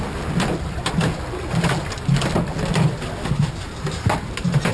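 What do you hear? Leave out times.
Footsteps on snow-covered wooden dock boards, an uneven run of low thumps.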